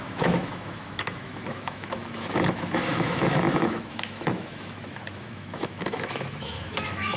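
Leather being hand-stitched: needles pushed through the leather and thread drawn through it, with a rasping hiss as the thread is pulled tight about two and a half seconds in. A few sharp clicks come from the needles and tools, the loudest about half a second in.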